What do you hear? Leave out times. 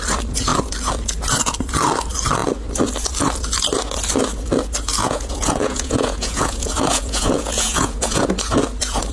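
Frost-covered ice being bitten and chewed close to a clip-on microphone: a dense, unbroken run of sharp crunches and crackles.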